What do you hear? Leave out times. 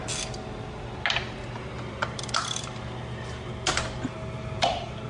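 Hand tools clicking and clinking on metal in irregular single knocks.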